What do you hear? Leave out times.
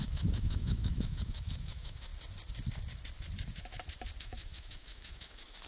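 Brass impact sprinklers running: the swinging arm knocks through the water jet in a rapid, even ticking over the hiss of spray.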